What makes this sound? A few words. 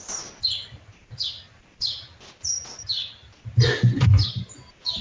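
bird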